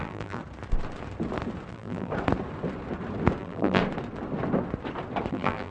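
Footsteps on a hard floor: irregular knocks and thuds about one every half second to a second, over the steady hiss of an old film soundtrack.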